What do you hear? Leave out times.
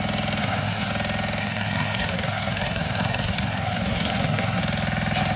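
Grillo G107D walking tractor's diesel engine running steadily while its rotary tiller churns the soil.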